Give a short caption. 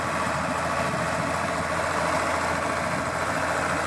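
New Holland TS115 tractor's diesel engine running steadily as it pulls a power harrow through cultivated soil.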